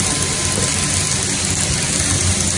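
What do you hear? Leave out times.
TOMIX N-gauge E231-series model train running on its track.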